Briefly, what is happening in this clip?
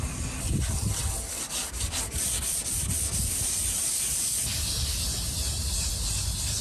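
Hand wet-sanding of a painted motorcycle fuel tank with fine wet-or-dry sandpaper on a cloth pad.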